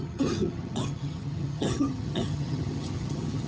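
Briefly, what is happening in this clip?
A man coughing after exhaling a lungful of cannabis smoke from a glass pipe: a string of short, sharp coughs.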